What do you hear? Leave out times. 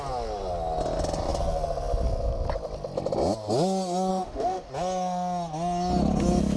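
Several dirt bike engines idling and revving up and down.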